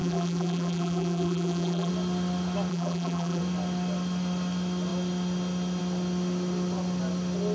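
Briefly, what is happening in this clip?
Steady machinery hum from the 70-metre deep-space tracking antenna as the dish slowly turns: one strong low tone with fainter overtones over a low rumble, unchanging throughout.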